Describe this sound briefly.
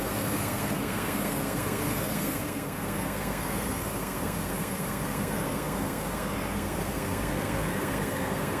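Oil-fired, Japanese-built steam locomotive running with a steady, continuous noise.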